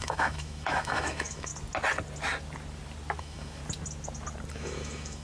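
Eating from a dish: a few sharp clinks and short scrapes of a spoon against the dish, the loudest about half a second in and another about one and a half seconds in.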